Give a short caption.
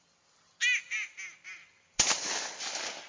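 A duck call blown in four quacks falling in pitch and fading.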